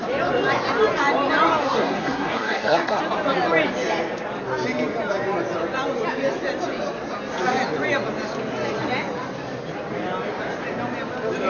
Polling Place People, Houston, Texas - polling place 2012, Holy Name Catholic Church, 1912 Marion St., 77009
*Binaural* 300 or so people crammed into a basketball gymnasium on the last day to vote early.
Church Audio CA14>Tascam DR100 MK2
TX, USA, 2 November 2012, 17:45